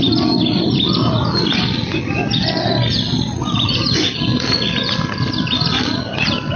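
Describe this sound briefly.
Birds chirping over the rustle of chili plant leaves and small snaps as green chilies are picked by hand.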